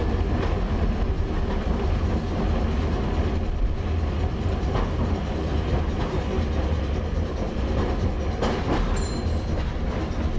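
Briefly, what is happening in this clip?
Hankai Tramway Mo 161-class tram running, heard from the front of the car: the low rumble of its nose-suspended traction motors and gearing, with wheels clicking over the rails.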